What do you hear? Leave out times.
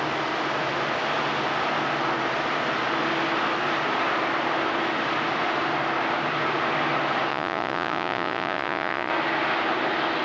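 Several diesel freight locomotives working hard upgrade under heavy load: a loud, steady engine drone with a whine on top, growing slightly louder as the units approach.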